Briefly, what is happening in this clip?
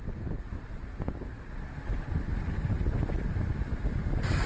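A 37 hp Bladt diesel driving a sailboat under way, running steadily. In the quieter middle stretch it turns at about 1500 rpm.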